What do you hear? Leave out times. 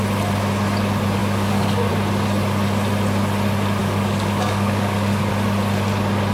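Steady low hum over the sizzle of chips deep-frying in hot oil in a wok.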